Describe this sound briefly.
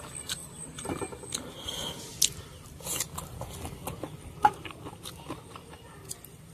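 Close-up eating of instant noodles: chewing and slurping, with the chopsticks clicking against the plate. A rooster crows in the background, and chickens cluck.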